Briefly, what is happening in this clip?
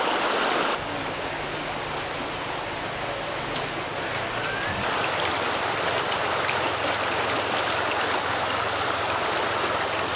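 Shallow river flowing over rocks: a steady rush of water.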